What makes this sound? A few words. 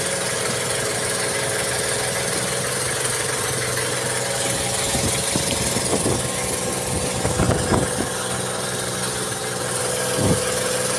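wind and waves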